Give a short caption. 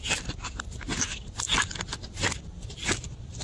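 Glossy glitter slime being squeezed, stretched and kneaded by hand, giving irregular wet crackles and small pops in dense clusters.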